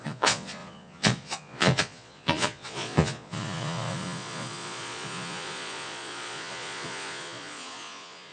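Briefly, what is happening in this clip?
Mini excavator's engine running steadily while its bucket digs at the foot of a stone wall.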